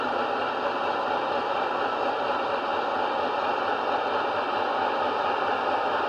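DCC sound decoder in an OO-gauge Hornby Class 60 model diesel, playing a Howes Class 60 engine sound file through a small EM2 speaker as the model hauls wagons. The engine sound is a steady, noisy drone, mixed with the model's running noise on the track.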